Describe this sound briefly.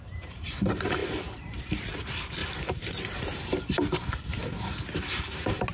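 Thin wooden rolling pin rolling out lavash dough on a wooden board: a steady rubbing swish with sharp knocks of the pin against the board.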